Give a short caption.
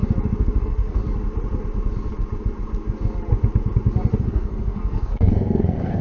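Off-road motorcycle engines running at low revs, a steady rapid pulsing.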